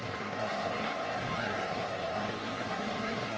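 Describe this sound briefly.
John Deere 690 excavator's engine and hydraulics running steadily, heard from inside the cab.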